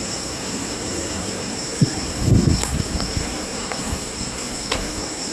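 Steady high chirping of insects, likely crickets. A few knocks and a louder thump come about one and a half to two and a half seconds in, with single clicks later.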